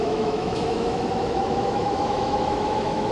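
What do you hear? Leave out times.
Seibu 6000 series electric train pulling out of an underground station.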